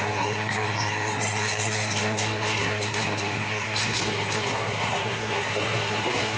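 A heavy construction machine's engine running steadily with a constant low hum, with scattered clicks and rattles over it.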